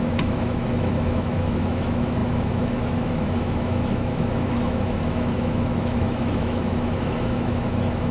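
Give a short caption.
A steady low hum of running machinery or electrical equipment.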